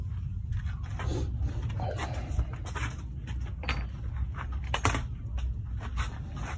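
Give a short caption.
Scattered clicks, knocks and light scrapes of metal engine parts and tools being handled.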